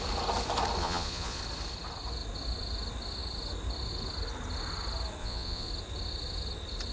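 Insects chirping in regular repeating pulses, one high-pitched call and a still higher one pulsing more slowly, over a faint low steady background.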